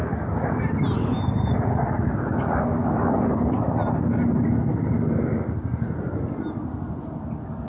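Wind buffeting the phone's microphone in a fluctuating rumble, with a few short, faint bird chirps above it.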